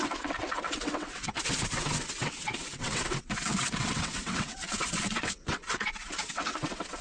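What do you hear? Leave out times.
Plastic toilet brush scrubbing a ceramic toilet bowl, with knocks and clatter from handling a plastic cleaner bottle and brush.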